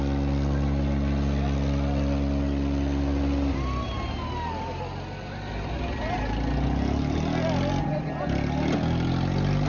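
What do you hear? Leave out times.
Tractor diesel engine running hard at high revs in a tug-of-war pull.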